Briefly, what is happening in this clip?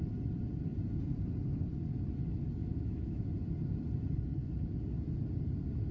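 Jet airliner cabin noise while taxiing: a steady low rumble with a faint, even engine whine above it.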